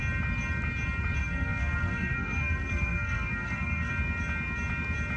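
Railroad crossing signal bell ringing steadily, about two strikes a second, while the crossing's warning lights flash for an approaching or passing tram. A continuous low rumble runs beneath it.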